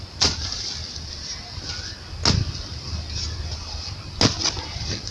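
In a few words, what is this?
hoe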